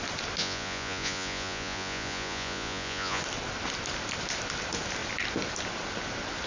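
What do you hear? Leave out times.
Bichon Frisé puppies play-biting and mouthing each other on a fleece dog bed: faint scattered small clicks and soft rustling.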